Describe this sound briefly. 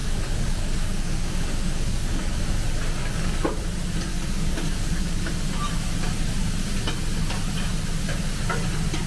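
Steady hiss of steam and spraying water from beneath a C11 steam locomotive, with a deep rumble underneath and a few faint ticks.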